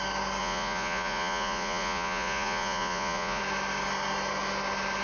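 Electric heat gun running steadily: an even blowing rush with a faint steady whine. It is warming the Rotax crankcase housing around the rotary valve drive shaft's outer bearing so that the shaft can be driven out.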